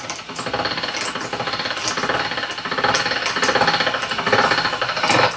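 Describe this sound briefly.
Hand-cranked stainless steel pasta machine being turned, its gears and rollers giving a fast, even rattling clatter as a sheet of dough is rolled thin.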